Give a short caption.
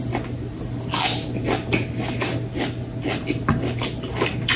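A person chewing and crunching food close to the microphone, with irregular crisp crunches and a few louder bites standing out.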